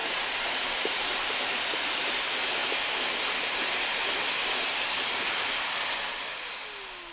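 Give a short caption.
Vacuum cleaner running with its floor head on a parquet floor, a steady rushing of air and motor.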